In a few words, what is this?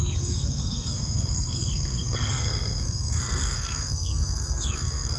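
insects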